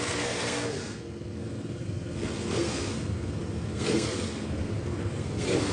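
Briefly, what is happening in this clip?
Drag-race car engines revving hard, with a run of short sharp throttle bursts.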